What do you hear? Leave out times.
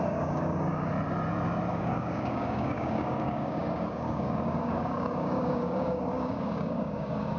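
Autocross buggy engines running hard as several cars race on a dirt track: a loud, continuous mix of engine notes, each rising and falling as the drivers rev and lift.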